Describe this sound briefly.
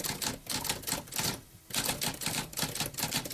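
Typewriter typing.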